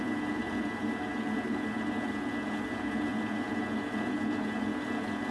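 Thermomix food processor's motor running steadily at speed 4, turning the butterfly whisk as it whips eggs and sugar into a foam. It gives an even mechanical hum with a thin high whine over it.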